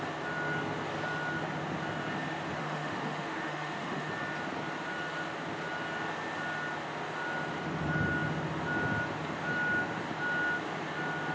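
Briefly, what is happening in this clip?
Manitowoc crawler crane travelling forward under load.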